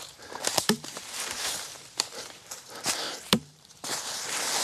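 A long-handled steel-headed hand tool striking into a downed log several times: sharp knocks, the two loudest about a second in and about three and a half seconds in, each with a short ring. Dry leaves rustle near the end.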